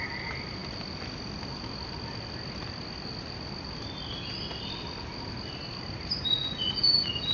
水上, 埔里鎮桃米里, Taiwan - In the woods
In the woods, birds sound
Zoom H2n MS+XY